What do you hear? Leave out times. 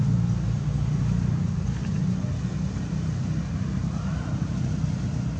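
Steady outdoor background noise: a low rumble under a constant hiss.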